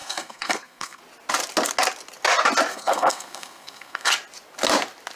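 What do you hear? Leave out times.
A trading card pack's wrapper being torn open and crinkled.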